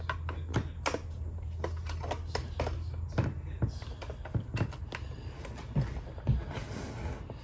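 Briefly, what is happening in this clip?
Irregular small clicks, taps and scrapes of a screwdriver and a metal blade prying at the plastic clips of a Cricket talking doll's cassette door, over a low steady hum.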